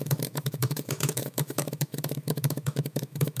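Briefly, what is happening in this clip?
Continuous typing on a MacBook laptop keyboard: a dense run of quick, light key clicks.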